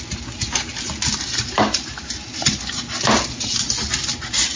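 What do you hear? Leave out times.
A 7-week-old English Bulldog/Pit bull mix puppy eating dry kibble from a plastic bowl on a tile floor: a dense run of crunching and small clicks, with several louder knocks of the bowl and scattered kibble.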